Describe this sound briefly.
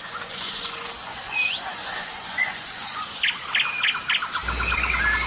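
Wild birds calling and chirping: many short notes and quick rising and falling whistles in quick succession, with the background changing abruptly several times as different recordings follow one another.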